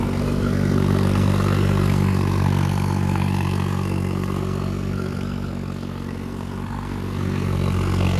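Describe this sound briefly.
Diesel tractor engines running hard under pulling load.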